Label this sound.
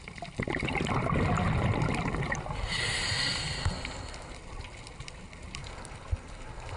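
scuba bubbles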